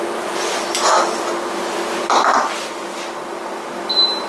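Glass bottle set down on a worktop, clinking twice, then a single short high beep near the end from an induction hob's touch controls being pressed to switch it on.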